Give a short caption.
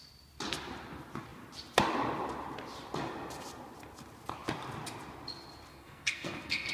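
A tennis rally.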